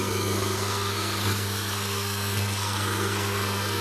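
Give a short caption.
Small wood lathe running with a steady motor hum while a turning tool scrapes and cuts the spinning wooden blank, in several edited passes.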